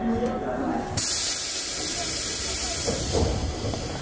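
Tobu 8000 series train's compressed-air system venting: a steady whine is cut off about a second in by a sudden loud hiss of air, which lasts about three seconds.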